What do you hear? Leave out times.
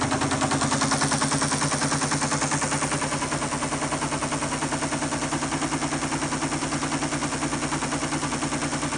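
ASR-33 Teletype's paper tape reader clattering in a rapid, even stream as it reads punched paper tape of Microsoft BASIC into an Altair 8800, with the Teletype's motor humming steadily underneath.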